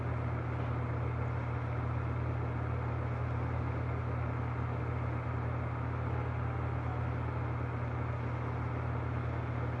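A steady low mechanical hum with an even rushing noise over it, holding a constant level.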